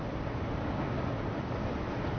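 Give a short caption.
Steady rush of river rapids mixed with the rumble of a JR Shikoku 2000 series diesel railcar crossing a steel truss bridge.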